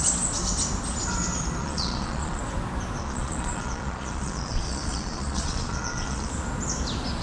Maintenon, France - Quiet forest
Very quiet ambiance in a forest during a cold winter morning and two trains crossing.
24 December 2016, 09:57